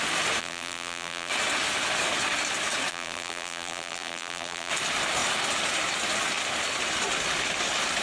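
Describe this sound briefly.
TsNII-DV3 ballast hopper wagon rolling slowly while discharging crushed-stone ballast onto the track: a steady rushing noise of stone pouring from the hopper chutes over the rumble of the wheels.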